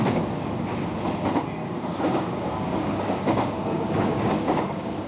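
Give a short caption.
Electric train running: a steady whine from its traction motors climbs slowly in pitch as it gathers speed, over a continuous rumble.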